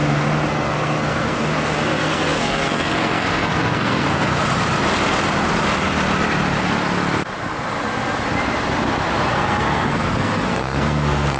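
Tour bus engine running with road traffic noise as the bus pulls away. The sound breaks off suddenly about two-thirds of the way through, and near the end another bus engine comes up.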